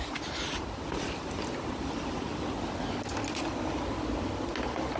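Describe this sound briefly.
Footsteps in slide sandals on a tiled floor: a few light, scattered clicks and taps over a steady low background hum.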